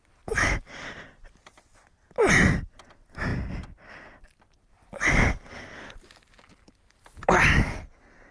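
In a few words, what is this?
breathing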